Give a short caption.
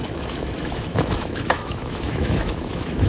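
Mountain bike being ridden: tyre rolling noise and rumble over the ground, with wind buffeting the microphone and a few sharp clicks or rattles along the way.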